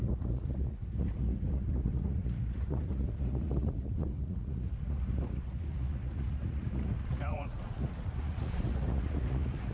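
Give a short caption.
Wind buffeting the microphone in a steady, gusty rumble, over choppy water washing against shore rocks.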